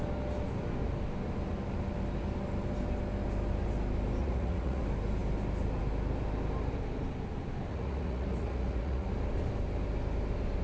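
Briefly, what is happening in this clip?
Mercedes-Benz O530 Citaro facelift city bus heard from inside the passenger cabin while driving: a steady low engine and drivetrain rumble with tyre noise.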